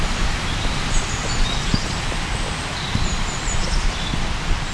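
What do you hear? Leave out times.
Outdoor walking ambience: footsteps on a road surface over a steady outdoor hiss.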